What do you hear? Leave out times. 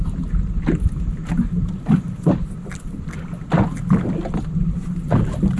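A small fishing boat's engine running with a low steady rumble, under scattered short knocks.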